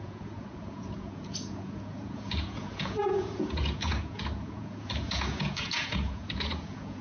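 Typing on a computer keyboard: irregular keystrokes that start about one and a half seconds in, entering a team name. One short squeaky tone cuts in around the middle.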